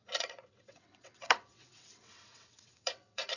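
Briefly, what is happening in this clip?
Steel spanner clicking and clinking against the nuts of an ATV's rear-axle chain adjuster as the lock nut is tightened. Irregular short clusters of sharp metal clicks.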